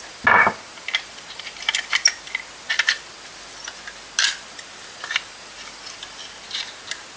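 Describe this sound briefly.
Small hand-handling sounds as a plastic toy walkie-talkie case is opened and its circuit board lifted out: scattered clicks, taps and light rattles.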